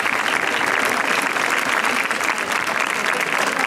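A crowd applauding: many hands clapping together in a dense, steady patter.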